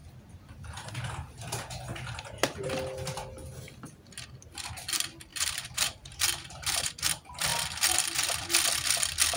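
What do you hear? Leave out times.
Plastic LEGO Technic gears and mechanisms clicking and rattling as they are worked by hand.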